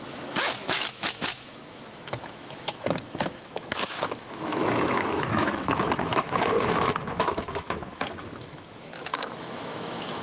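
Metal tools and parts clicking and clinking against a 125cc motorcycle engine's aluminium crankcase during assembly: scattered sharp knocks, with a denser patch of clatter from about four to eight seconds in.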